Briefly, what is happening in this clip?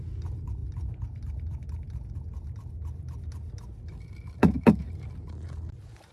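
A rubber sway-bar bushing, slick with silicone paste, being squeezed and worked onto the steel bar over a low steady hum.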